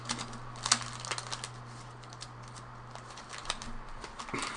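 Trading cards being handled on a table: scattered light clicks and taps, then a short rustle near the end.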